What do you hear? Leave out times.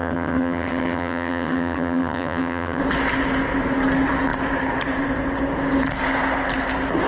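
Ice hockey play: skate blades scraping the ice and scattered sharp clicks of sticks and puck, over a steady low hum.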